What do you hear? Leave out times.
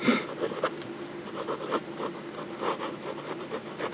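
Fountain pen nib moving over journal paper in cursive handwriting: faint, soft scratching strokes.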